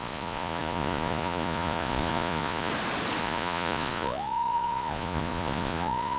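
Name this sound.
ocean waves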